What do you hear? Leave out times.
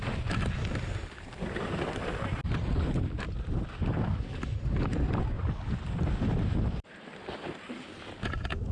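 Wind buffeting an action camera's microphone while skis scrape and hiss over packed, tracked-out snow on a fast downhill run.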